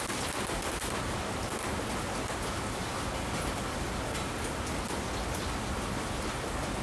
Rainstorm (and cat) from covered back porch.
20 August 2015, 22:00